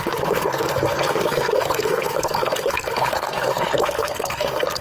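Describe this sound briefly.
Water pouring and splashing steadily into a bucket, its tone rising a little as it goes.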